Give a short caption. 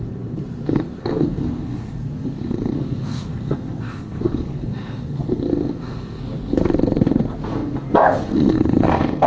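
English bulldogs growling at each other in a rough tussle: a continuous low rumbling growl.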